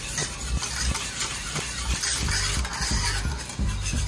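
A wire whisk beating a thick custard mixture in a stainless steel saucepan, its wires scraping and clinking against the side and bottom of the pan in repeated strokes.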